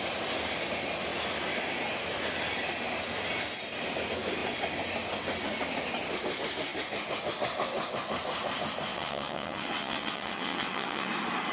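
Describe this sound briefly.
A long freight train of covered hopper cars rolling past, its steel wheels clacking over the rail joints in a steady rhythm above a constant rolling rumble.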